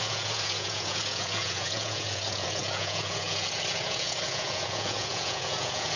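Monster truck engine running at a steady, low-revving note as the truck drives slowly.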